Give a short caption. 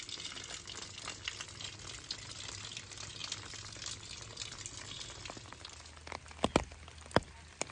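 Rain falling.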